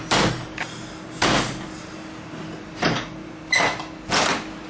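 Fist blows banging on wooden louvered window shutters: about six hard knocks at uneven intervals, as the stuck shutters are pounded to force them open.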